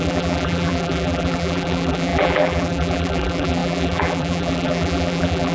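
Steady rushing background of a working restaurant kitchen, with a quick double clatter of kitchenware about two seconds in and one more sharp knock about three and a half seconds in.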